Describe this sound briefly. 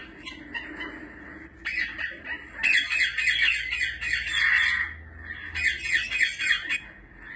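African grey parrot calling: a run of harsh squawks and screeches.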